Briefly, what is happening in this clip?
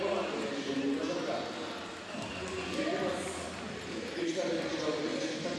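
Basketball arena during a stoppage: crowd voices and a basketball bouncing on the hardwood court, echoing in the hall.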